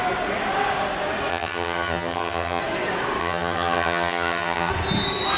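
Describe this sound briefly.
Steady babble of many voices echoing in a large tournament hall.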